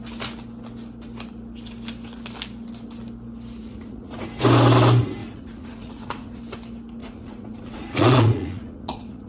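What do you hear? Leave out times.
Electric bill counter running in bursts as stacks of banknotes are fed through it.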